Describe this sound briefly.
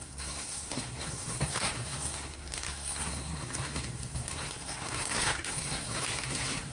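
Thin plastic bag crinkling and rustling as gloved hands pull it open and off a cardboard box, with irregular sharp crackles.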